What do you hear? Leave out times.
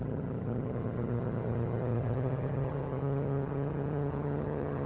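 Sport motorcycle engine running at speed under rushing wind noise.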